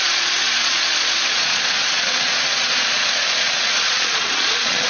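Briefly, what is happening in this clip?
Electric jigsaw cutting through a laminated particle-board kitchen worktop, made of resin-impregnated paper over glued wood chips, with a steady running noise.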